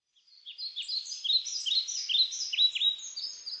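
Birds chirping: a rapid run of short, high chirps that sweep down in pitch, several overlapping, starting about half a second in.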